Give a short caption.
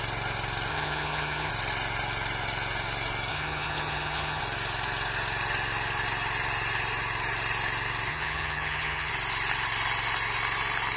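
Small air-cooled engine of a mini power tiller running under load as its tines work dry soil.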